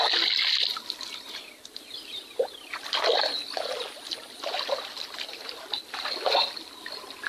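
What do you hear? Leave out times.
A person wading through shallow water, splashing and sloshing.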